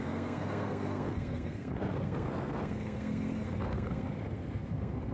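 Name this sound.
quad bike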